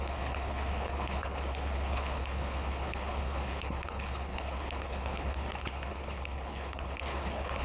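Raindrops plinking irregularly on the car's window sill, with some sharper single taps, over a steady hiss of rain and a low hum.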